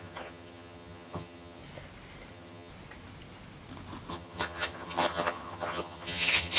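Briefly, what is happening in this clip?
Foil wrapper crinkling and tearing as it is peeled off a Choco Egg chocolate egg, with the thin chocolate shell cracking open.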